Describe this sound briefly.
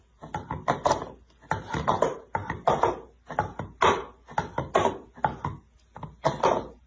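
A cat's paw striking an empty plastic bowl over and over.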